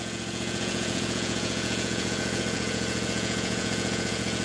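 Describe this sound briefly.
Briggs & Stratton Vanguard OHV twin-cylinder engine running steadily at idle, with excessive blow-by pushing exhaust into the crankcase and out around the open carburetor. The owner takes this for a blown head gasket, with one cylinder far lower on compression than the other.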